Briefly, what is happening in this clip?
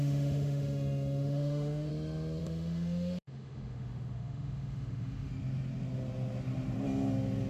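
Sport motorcycle engines revving through a hairpin bend, their pitch dipping and climbing as each bike slows into the curve and accelerates out.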